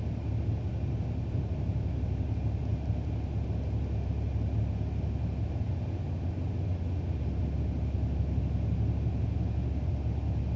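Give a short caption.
Cummins ISL9 diesel engine of a 2011 NABI 40-foot transit bus, heard from inside the bus as it drives.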